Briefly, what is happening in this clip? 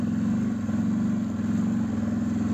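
ATV (quad bike) engine running under load while driving through snow, its note dipping and rising with the throttle several times.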